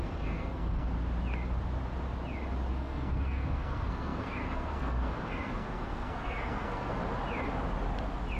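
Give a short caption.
Street traffic.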